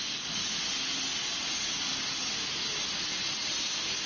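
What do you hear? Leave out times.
MIG welding arc hissing steadily.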